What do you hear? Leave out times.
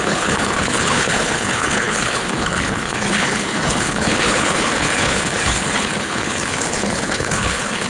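Beaten egg sizzling in a smoking-hot oiled wok.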